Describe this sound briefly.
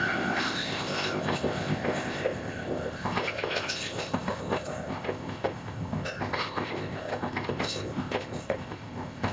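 Bangladesh Railway Lalmoni Express passenger coaches running past close by: a loud, dense clatter of wheels over rail joints with high metallic squealing.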